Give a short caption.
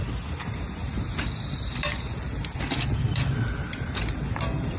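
Bacon sizzling in a cast-iron skillet over a campfire, with a few sharp clicks of metal tongs against the pan.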